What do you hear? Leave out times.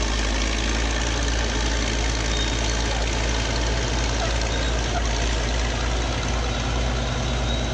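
Vintage Caterpillar D8 crawler dozer's diesel engine running steadily under load as its blade pushes dirt, with other old dozers working close by.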